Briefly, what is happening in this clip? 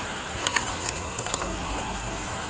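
Steady outdoor background hiss.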